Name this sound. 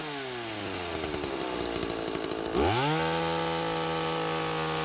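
chainsaw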